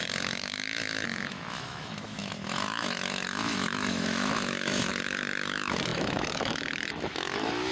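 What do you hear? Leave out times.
Motocross bikes racing on a dirt track, their single-cylinder four-stroke engines revving up and dropping back again and again as riders accelerate through corners and shift gears, one bike after another passing.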